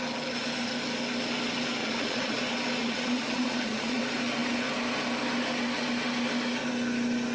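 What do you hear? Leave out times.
Wood lathe running with a steady hum while a chisel cuts a wooden spindle, a dense cutting hiss that swells and eases as the tool moves along the work.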